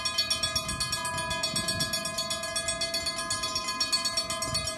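Two level-crossing warning bells ringing in rapid, evenly repeated strokes as the crossing barriers come down.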